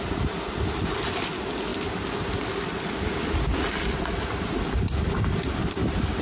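Coach Track Pack bag being handled: soft rubbing and rustling of its coated canvas and leather flap, then a few sharp metallic clicks from the flap's buckle about four and a half to five and a half seconds in. A steady low hum runs underneath.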